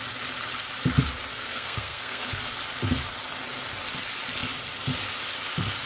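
Flat beans and green chillies in spice paste sizzling in a frying pan while a silicone spatula stirs them, with a few soft knocks of the spatula against the pan. The sound of the vegetables being stir-fried with the masala.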